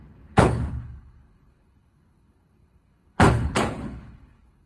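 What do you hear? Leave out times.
Gunshots in an indoor shooting range.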